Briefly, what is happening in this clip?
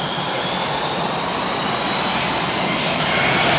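Airbus A320-232's twin IAE V2500 turbofan engines spooling up for takeoff.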